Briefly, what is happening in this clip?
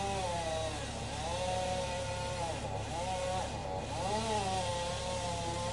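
Chainsaw running and cutting, its pitch dipping and rising over and over as it works through wood. A steady low engine drone runs underneath.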